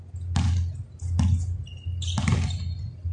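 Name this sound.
basketball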